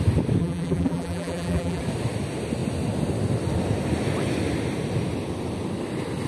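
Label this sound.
ocean waves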